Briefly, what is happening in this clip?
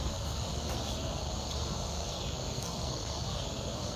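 Steady outdoor chorus of insects with an even, unbroken pitch, over a faint low rumble.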